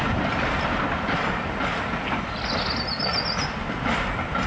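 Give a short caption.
Steam-hauled passenger train running past and drawing away: the coaches' wheels clatter over the rail joints, and the sound slowly fades.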